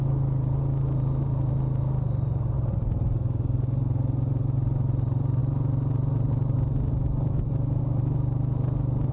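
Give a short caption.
Honda ATV's single-cylinder four-stroke engine running at a steady, moderate speed while the quad is ridden over rough grassland.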